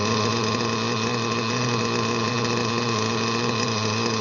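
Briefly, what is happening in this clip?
LRP ZR.32X nitro engine idling steadily through its tuned pipe on its first run with a new carburettor, which is still at its untouched factory settings.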